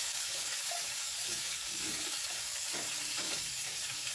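Chopped vegetables sizzling in olive oil in a hot cast-iron skillet, a steady hiss, with a few faint scrapes of a spatula stirring them.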